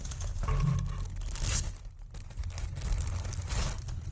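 Clear plastic bag crinkling in several irregular bursts as a glove is handled and pulled out of it, over a steady low hum.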